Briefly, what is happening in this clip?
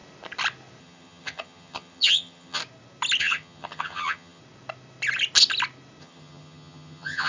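Outdoor birds calling.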